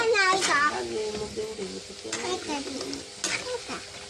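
Snack pellets (fryums) sizzling as they fry in hot oil in an iron wok, stirred with a steel ladle, with a sharp click of the ladle against the pan near the end. A voice sounds over it in the first second.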